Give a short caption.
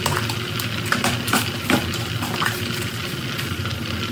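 Fish amok sauce bubbling steadily at a boil in a pot, with a metal ladle stirring it and clinking against the pot now and then.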